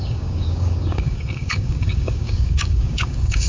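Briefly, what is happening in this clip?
A person chewing a mouthful of food.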